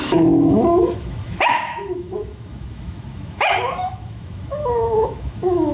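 Corgi barking: two sharp single barks about two seconds apart, with short whiny, falling vocal sounds before and after them.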